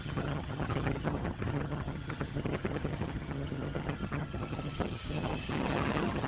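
Wind buffeting the microphone of an action camera on a moving scooter, in irregular gusts over the scooter's running engine and street traffic.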